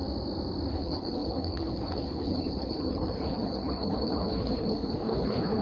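Crickets chirring in a continuous high-pitched drone over a steady low rumble, with a couple of faint clicks.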